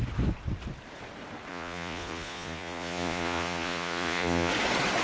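Wind buffeting the microphone at first, then the rush of sea water churning along the side of a moving boat, growing louder from about halfway through.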